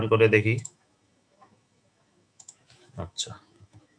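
Computer mouse clicks: a few short, quiet clicks in the second half, after a brief bit of a man's voice at the start.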